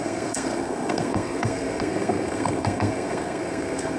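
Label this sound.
clicks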